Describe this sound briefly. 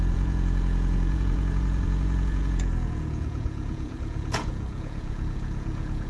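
Yamaha 50 hp four-stroke, four-cylinder carbureted outboard running steadily without sneezing, its carburettor mixture screws opened half a turn to cure a lean misfire.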